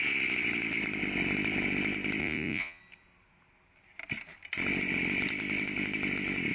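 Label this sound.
brush cutter engine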